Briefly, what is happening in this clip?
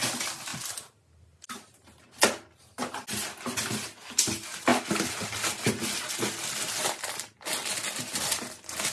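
TV packaging being handled: cardboard box flaps and a polystyrene packing insert scraping and rubbing.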